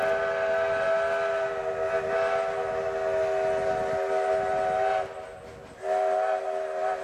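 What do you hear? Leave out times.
Steam locomotive whistle on a 2-8-0 blowing five long blasts, each a steady chord of several notes, separated by short gaps.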